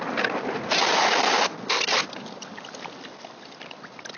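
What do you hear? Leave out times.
Garden hose spray nozzle spraying water in short bursts onto gravel in a stack of sifting classifier sieves standing in a plastic tub.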